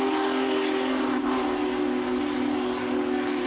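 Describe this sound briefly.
Locomotive whistle sounding one long, steady blast, a chord of several low tones, over the noise of the train rolling across a steel truss bridge.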